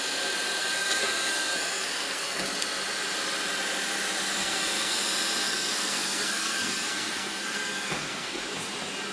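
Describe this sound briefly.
Robot vacuum cleaner running steadily.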